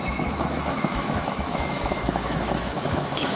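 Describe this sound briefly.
Stainless gas grill being lit.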